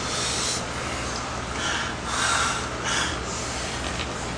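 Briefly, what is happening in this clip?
A man snorting and breathing through his nose in a few short breathy bursts, a stifled chuckle, over a steady low hum.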